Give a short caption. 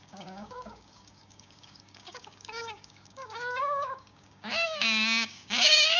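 Pet otter giving a run of repeated high-pitched calls with wavering pitch, a few shorter ones first.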